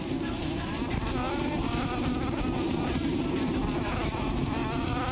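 Dirt bike engine heard from the rider's helmet camera, revving as the bike pulls away and accelerates. The pitch rises and drops back several times as it shifts up through the gears.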